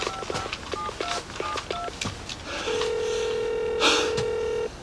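Touch-tone telephone: a brief dial tone, then a quick run of keypad beeps as a number is dialled. Then the line's ringback tone rings once for about two seconds. Short rustles of movement come in the middle and near the end.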